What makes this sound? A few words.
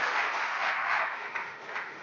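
audience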